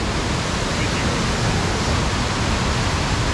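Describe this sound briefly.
Narada Falls, a large waterfall: a steady, loud rush of falling water.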